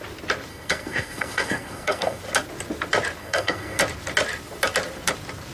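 Cobbler's leather-sewing machine running, its cam-driven mechanism clicking about two or three times a second, a little unevenly, over a low mechanical rumble.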